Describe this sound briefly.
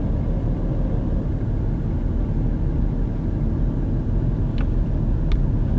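Steady low rumble inside a Toyota 4Runner's cabin.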